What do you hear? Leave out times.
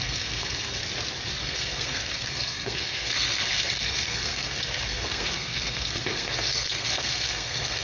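Flour-dusted sole fillets sizzling in oil in a frying pan: a faint, steady crackle of frying that swells a little now and then.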